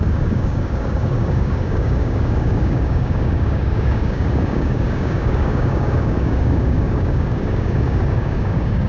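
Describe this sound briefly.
A car driving along a gravel forest road: a steady low rumble of tyres on gravel and engine noise.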